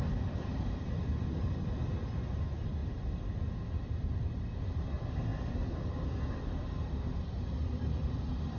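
Passenger train coaches rolling past alongside a platform: a steady low rumble of wheels on rail.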